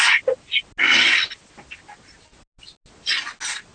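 Crooked knife slicing shavings off a stick of soft cedar: faint, soft cutting strokes, one about a second in and two short ones near the end.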